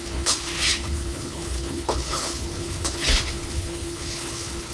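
Metal ladle stirring and scraping egg fried rice around a hot wok over a steady sizzle, with sharp knocks of the ladle against the pan about half a second in, around two seconds in and twice around three seconds in.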